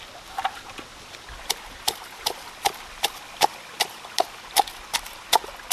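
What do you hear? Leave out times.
Stone pestle pounding red chillies and garlic in a stone mortar.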